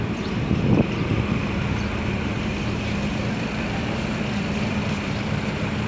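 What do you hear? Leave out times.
Steady mechanical hum with outdoor traffic-type background noise, unchanging throughout.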